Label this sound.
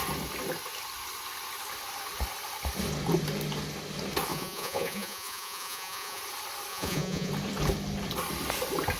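dishwasher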